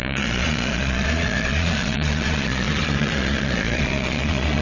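Steady low rumble of a vehicle heard from inside its cabin, with a faint hiss over it.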